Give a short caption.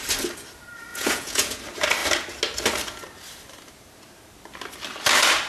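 Paper seed packets rustling and flicking against one another as they are leafed through in a cardboard box.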